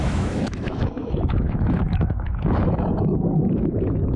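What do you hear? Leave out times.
Whitewater rapid rushing and splashing around an inflatable kayak running down a drop.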